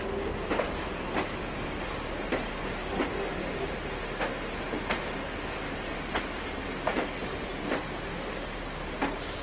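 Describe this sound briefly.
Steel wheels of passenger carriages clicking over rail joints as a train rolls past, a steady clickety-clack over a continuous rumble.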